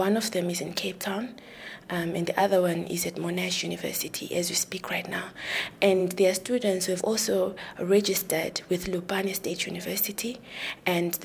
floor Pioneer House, Bulawayo, Zimbabwe - inside Radio Dialogue Studios
Rosie Ndebele, the station's youths coordinator talks about her work with young people, and the important role women play in society…